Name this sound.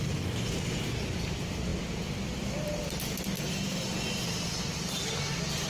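ambient noise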